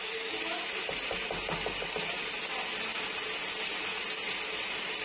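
A black slotted plastic spoon stirring mixed vegetables in a metal pot, with a quick run of sharp clicks and scrapes against the pot about a second in, over a steady hiss.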